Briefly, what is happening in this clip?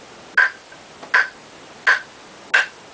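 Table tennis ball bounced repeatedly on a Nittaku KCZ Kevlar-carbon blade.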